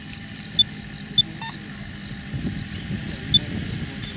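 Outdoor bush ambience: a steady high hiss, with three short high-pitched peeps, two close together about a second in and one more near the end, and some low rustling in the second half.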